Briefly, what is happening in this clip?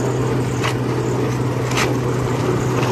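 Electric motor of a black-pepper processing machine running steadily with a low hum. A plastic sack rustles briefly a few times.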